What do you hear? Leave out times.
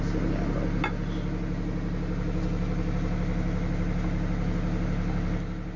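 A steady low mechanical hum.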